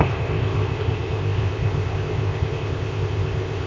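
Steady low background hum, with one light click about a quarter second in, as a screwdriver works a screw into the side plate of a fishing reel.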